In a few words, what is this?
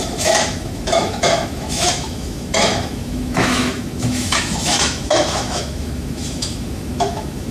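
cups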